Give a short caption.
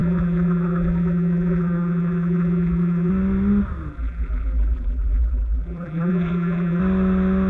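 Two-stroke power saw cutting a ventilation opening in a three-tab asphalt shingle roof, running at full throttle.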